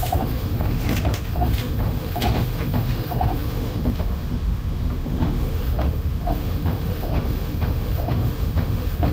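Epson Stylus Photo P50 inkjet printer printing on a CD/DVD tray: faint, regular ticking, about two ticks a second, over a low mechanical hum.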